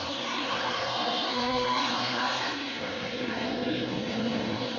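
Snowmobile engine running at high revs as the sled skims across open water, its pitch wavering briefly and then holding steady, over the hiss of spray thrown up by the track.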